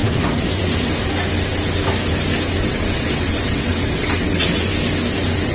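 A steady hiss with a low hum under it, and a few faint crinkles of aluminium foil as ears of corn are wrapped in it.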